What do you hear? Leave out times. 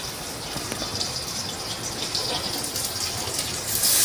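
Water running and splashing, as from a tap, with a few small ticks.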